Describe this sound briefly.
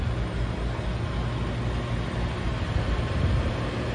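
BMW M760i's twin-turbo 6.6-litre V12 idling with a steady low rumble.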